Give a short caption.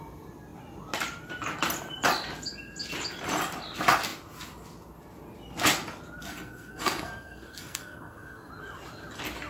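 Scattered clicks, knocks and rattles from the metal tube frame and fittings of a folding chaise lounge chair being handled and put together.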